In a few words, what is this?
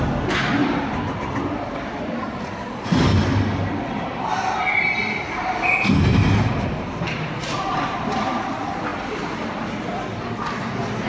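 ice rink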